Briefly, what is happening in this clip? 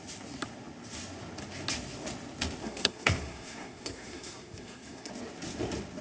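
Feet stepping and sliding on tatami mats and bodies landing in breakfalls during aikido throws, heard as irregular dull thuds and slaps.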